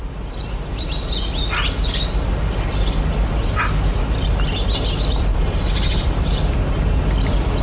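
Several wild birds chirping and calling in woodland, short high calls scattered throughout, over a steady low rumble.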